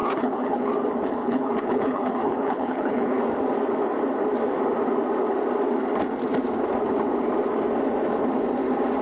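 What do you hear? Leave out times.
Playmobil toy train's small electric motor and gears running steadily along garden track, heard close up.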